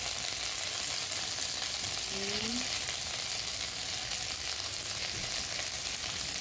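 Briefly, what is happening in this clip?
Potato, pointed gourd and soya chunks frying in oil in a metal kadai, sizzling steadily as freshly added ginger and green chilli paste and spices are fried down with the vegetables. A metal spatula stirs and scrapes against the pan.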